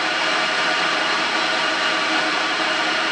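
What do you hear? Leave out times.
Blanchard 18-36 vertical rotary surface grinder running under power: a steady mechanical hum with several fixed tones over a hiss, unchanging throughout.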